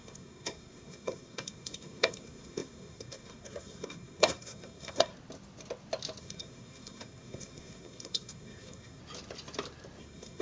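Irregular light clicks and knocks of a plastic distributor cap and spark plug wires being handled and fitted onto the distributor, the sharpest a little past the middle.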